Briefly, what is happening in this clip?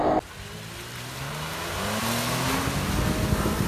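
Mitsubishi Pajero Sport SUV engine revving as the truck drives off-road, rising in pitch as it accelerates.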